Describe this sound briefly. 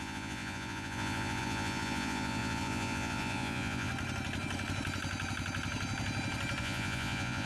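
Old single-cylinder diesel engines of two-wheel hand tractors running steadily under load as they till a flooded rice paddy. The level drops and jumps back abruptly a few times.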